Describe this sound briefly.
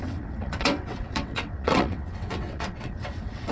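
Thin titanium sheet-metal panels of a folding camp wood stove clinking and clanking as it is put together by hand: scattered clicks and knocks.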